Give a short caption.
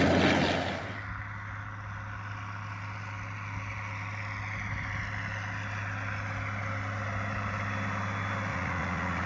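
A large International four-wheel-drive tractor's diesel engine running hard while pulling a tillage implement through the field.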